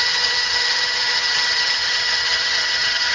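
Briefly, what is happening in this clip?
CNC spindle driving a 6 mm two-flute HSS end mill, face-milling a 0.1 mm skim off a raw bronze block: a steady high-pitched whine, with the tones shifting slightly a couple of times as the cutter changes passes.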